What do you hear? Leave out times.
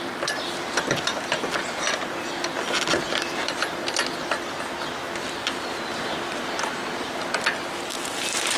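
Metal lug nuts clinking and clicking as they are handled and spun by hand onto the wheel studs of an alloy wheel.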